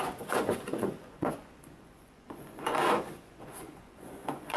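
Clear plastic packaging rustling and crinkling as a selfie stick and its cable, each in its bag, are handled and laid down on a cardboard box, with a few light knocks as they are set down.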